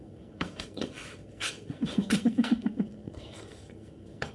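Mouth sounds from a small poodle licking and smacking its lips over a treat: a few wet clicks, then a quick run of soft pulses about one and a half seconds in.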